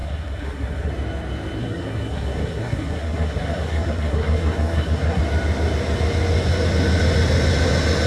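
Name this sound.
diesel locomotive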